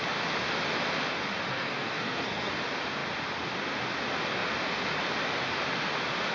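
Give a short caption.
Steady, even roar of hurricane wind and driving rain, with a faint steady high tone running through it.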